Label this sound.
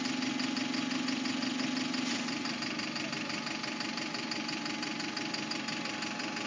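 bus engine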